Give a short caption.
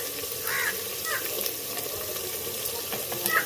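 Chopped onions frying in oil in a metal pot.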